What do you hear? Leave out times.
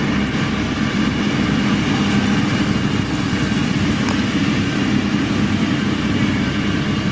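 Diesel engine of a heavy road-building machine running steadily under load, with a low, even engine pulse and a constant hum.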